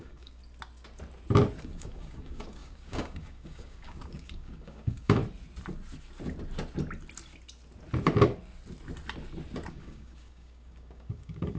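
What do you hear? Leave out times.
Raw taro corms being scrubbed by gloved hands in a bowl of water: irregular splashing and sloshing, with several louder splashes.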